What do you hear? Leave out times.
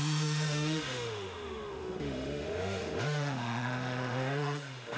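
A vehicle engine revving hard under load as it climbs.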